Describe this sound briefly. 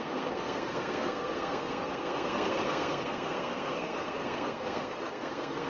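A car driving at road speed, heard from the car: steady tyre and road noise with engine running beneath.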